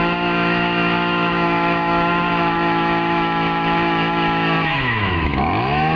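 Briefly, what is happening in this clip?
Shindaiwa 260 two-stroke brush cutter engine, 26cc, pull-started by its recoil cord.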